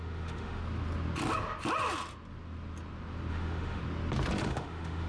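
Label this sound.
impact wrench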